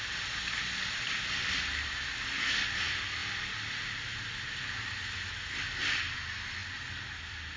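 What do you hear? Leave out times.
ATV engine running steadily as the quad rides along a trail, heard from on board, with occasional sharp knocks.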